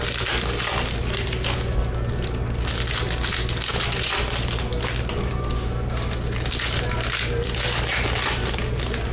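Foil trading-card pack wrappers crinkling and tearing as packs are opened and handled. The irregular sharp crackles come in bunches: one about half a second in, a longer run in the middle, and another near the end.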